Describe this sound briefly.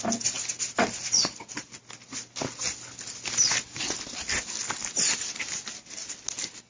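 Miniature poodle puppies scampering on patio pavers: many short clicks and taps from paws and claws, with frequent brief high chirps that fall in pitch.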